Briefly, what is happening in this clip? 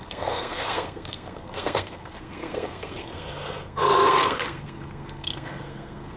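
Close-miked eating: wet chewing of a tortilla-wrapped burrito or taco, with many small mouth clicks and smacks.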